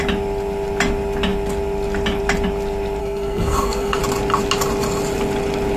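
Light, scattered clicks and taps of kitchen utensils: a spatula knocking against a metal pot while stirring mushrooms, then a small wooden spoon clicking in a salt pot a few times about three and a half seconds in. A steady faint hum runs underneath.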